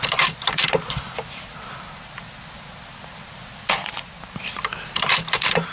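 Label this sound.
air rifle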